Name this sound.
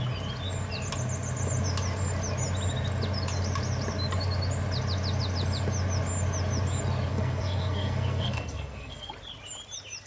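machine hum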